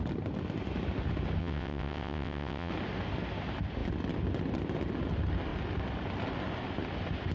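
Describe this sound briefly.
Fireworks display: a dense, continuous barrage of overlapping bangs and crackles from aerial shells and fountains, loud and without a pause.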